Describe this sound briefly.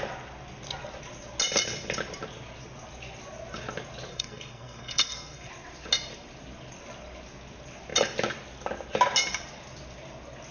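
Sporadic clicks and knocks of a person eating by hand from plastic plates, over a steady low hum.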